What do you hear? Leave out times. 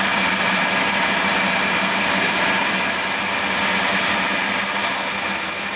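Milling machine starting up and running steadily while a drill cuts into a brass casting, a constant motor and spindle hum with a few steady tones.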